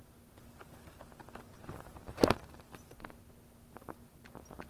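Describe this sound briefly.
Young kittens playing on a tile floor: scattered light taps and clicks from paws and toys.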